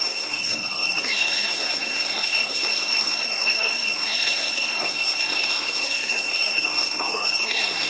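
Outdoor forest ambience: a steady high-pitched whine with short falling chirps every two to three seconds, over a constant hiss.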